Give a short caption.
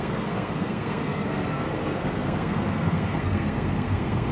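Airbus A320 jet engine heard from inside the cabin at taxi power.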